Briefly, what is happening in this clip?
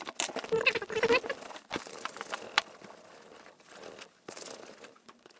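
Leather cleaner being rubbed over a vinyl bicycle seat and wiped off with a cloth.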